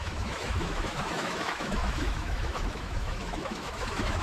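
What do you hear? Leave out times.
Sea waves washing.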